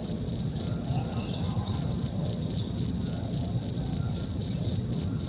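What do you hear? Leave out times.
Insects chirping in a steady, rapid pulsing trill.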